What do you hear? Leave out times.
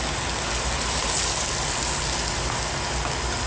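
Onion, garlic and chili flakes sizzling steadily in butter in a frying pan as diced red and green bell peppers are tipped in.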